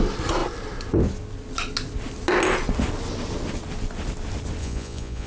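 Metal ice cream scoop knocking and scraping against a stainless steel mixing bowl while cookie dough is scooped out. It gives a few sharp clinks in the first two seconds and a short scrape a little before the middle. Then it is quieter until one more clink near the end.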